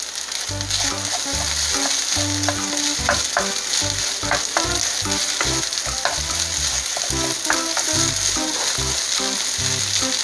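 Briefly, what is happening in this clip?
Fried rice with pork and sliced green chilies sizzling in a nonstick frying pan while it is stirred and tossed with a wooden spatula, with a few sharp taps and scrapes of the spatula against the pan.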